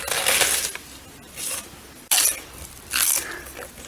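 A person biting into and chewing crisp lettuce leaves: a few crunches, with two sharp, loud ones in the second half.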